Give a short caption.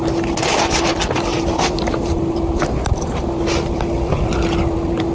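Fine-tip pen scratching lightly on paper as a small drawing is sketched, with a few sharp taps of the pen tip.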